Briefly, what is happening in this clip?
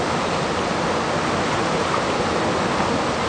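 Steady rush of river rapids: white water running past and around inflatable kayaks.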